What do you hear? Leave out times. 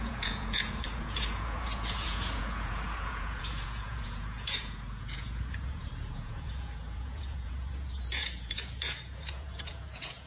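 A metal spoon scraping and clinking against a mortar and a ceramic plate as mango salad is scooped out and served, in irregular sharp clicks and short scrapes. A steady low rumble runs underneath.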